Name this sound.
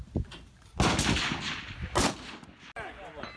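rifle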